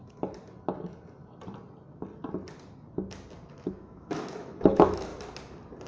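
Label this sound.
fan blade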